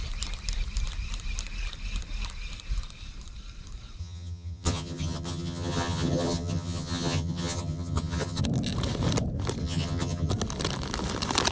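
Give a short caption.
Plastic soft-plastic lure packets crinkling and rustling as hands rummage through a zippered tackle bag.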